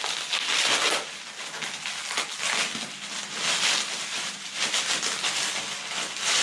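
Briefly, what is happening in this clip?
Black plastic packaging crinkling and crackling as it is unwrapped and pulled apart by hand, in irregular crackles that come and go.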